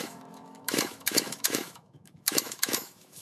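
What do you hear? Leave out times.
Recoil pull-starter on a 99cc Viper tiller engine, yanked over and over: the cord rasps and the engine turns over in short clattering bursts without ever catching, because its on/off switch is still off.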